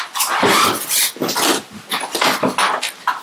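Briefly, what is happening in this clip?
Metal microphone stands being collapsed and handled: a run of irregular clanks, knocks and rattles, with sliding and scraping between them.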